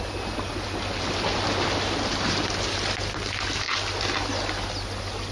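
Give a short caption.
Small waves lapping against a rocky shore, over a steady low hum.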